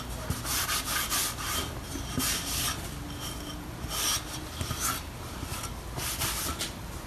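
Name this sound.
rag wiping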